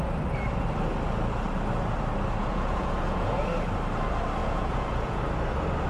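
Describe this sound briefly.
Onboard sound of a Kawasaki Ninja ZX-4RR's 399 cc inline-four on its stock exhaust, riding slowly in traffic, its revs rising and falling several times as it pulls away and eases off. The hum of surrounding scooters and motorcycles runs underneath.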